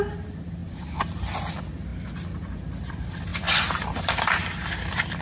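Picture book pages turned by hand: paper rustling and flapping, loudest about three and a half seconds in, over a low steady hum.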